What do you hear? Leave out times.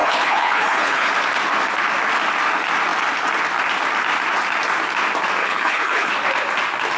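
An audience applauding.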